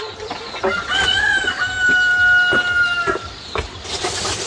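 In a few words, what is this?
rooster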